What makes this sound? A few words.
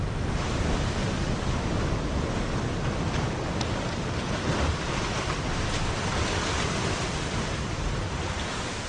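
ocean waves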